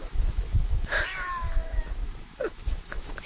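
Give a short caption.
Cat meowing.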